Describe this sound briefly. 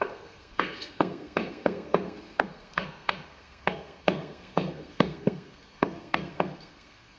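A hammer knocks a ceramic wall tile to bed it into fresh mortar.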